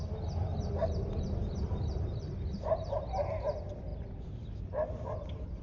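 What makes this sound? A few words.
animal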